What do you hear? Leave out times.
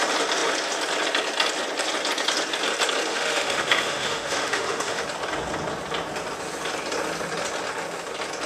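Heavy thunderstorm rain falling steadily, a dense hiss full of tiny drop impacts.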